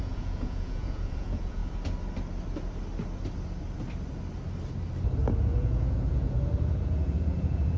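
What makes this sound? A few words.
bus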